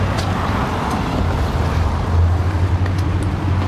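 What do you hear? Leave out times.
Motor vehicle running: a steady low rumble, with a few faint clicks over it.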